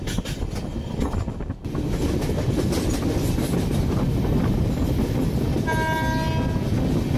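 Passenger train running along the track, a steady rumble and rattle of the coaches that gets louder about one and a half seconds in. Near the end the locomotive's horn sounds once for about a second.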